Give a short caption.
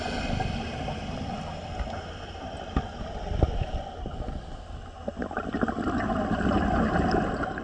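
Scuba diver breathing through a regulator underwater: short hissing inhalations alternate with longer, louder rushes of gurgling exhaled bubbles, several breaths in all.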